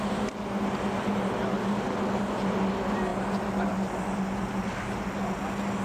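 Steady outdoor background noise with a constant low hum, and a single short knock about half a second in.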